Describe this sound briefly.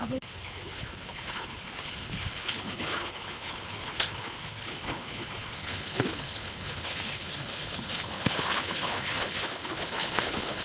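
KitKat chocolate wafer bars snapped and crumbled by gloved hands onto a steel plate: scattered small crisp cracks over a steady crackle and plastic-glove rustle.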